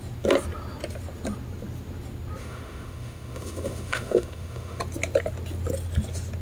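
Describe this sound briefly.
Handling noise from a plastic portable cassette player being turned over in the hands: a few short clicks and taps.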